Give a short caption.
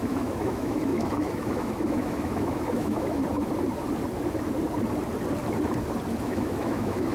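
Steady rushing noise of a small wooden half-decker sailing under way, with no engine: water running along the hull and wind.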